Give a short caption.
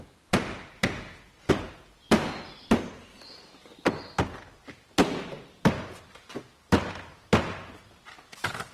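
Hand blows on a Range Rover Evoque's plastic front door card, knocking its retaining clips home into the door.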